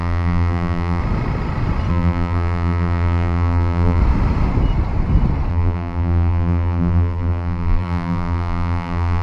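Steady wind buffeting on the microphone of a moving motorcycle, a loud continuous rumble with the bike's running mixed underneath.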